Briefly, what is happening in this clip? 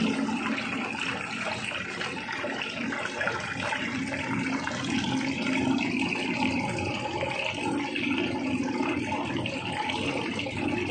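Water-nutrient solution flowing through a hydroponics NFT channel: a steady trickle of running water.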